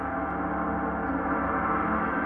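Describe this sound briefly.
Paiste 34-inch Symphonic gong played with a large felt mallet.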